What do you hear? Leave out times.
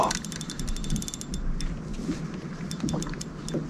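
Fishing reel clicking faintly.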